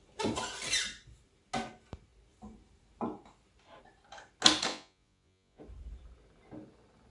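Handling noises of a Homocord portable wind-up gramophone, worked at its crank and its tonearm and soundbox: a few separate scrapes, clicks and knocks, the loudest a sharp knock about four and a half seconds in.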